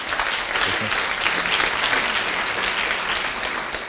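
Audience applauding, many hands clapping; it builds quickly, holds, then thins out near the end.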